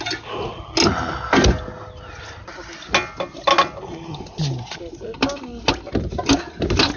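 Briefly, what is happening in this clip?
Metal hand tools clinking and knocking against a car's front steering knuckle and brackets.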